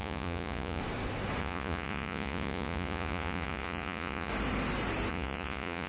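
Truck tippler platform running as it tilts a loaded coal truck nose-up: a steady machinery rumble and hum, with a brief rise in hiss about two seconds in.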